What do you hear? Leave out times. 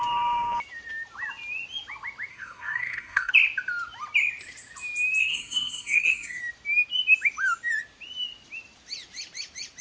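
White-rumped shama singing.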